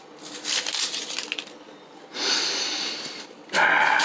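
A sauce bottle's cap clicking as it is twisted open about a second in, followed by two long sniffs at the open bottle.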